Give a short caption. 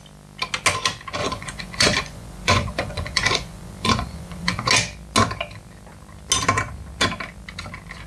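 Irregular metal clicks and short scrapes as a lamp igniter's mounting screw and washer are worked by hand against a sheet-metal fixture housing.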